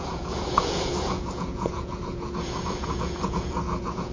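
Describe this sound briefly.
Hot round tip of a handheld heat transfer tool rubbed over paper on a wooden board, a soft scratchy rustle that comes and goes in strokes, as laser-printer toner is transferred onto the wood.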